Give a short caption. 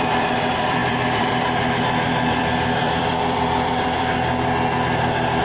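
No-till seeder machine and the engine driving it running steadily, a constant-pitch mechanical drone with no change in speed.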